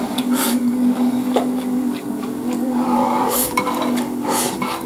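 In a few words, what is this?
tableware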